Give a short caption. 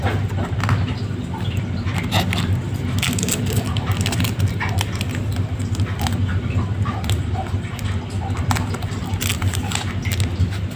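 Fingers handling a sand-art picture card: backing paper picked at and peeled off and the surface rubbed, giving scattered light ticks and scratches over a low steady hum.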